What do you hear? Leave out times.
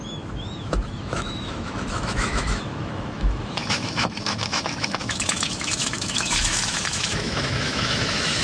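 Pieces of mulloway fillet sizzling and crackling as they fry in a stainless pan on a portable gas stove.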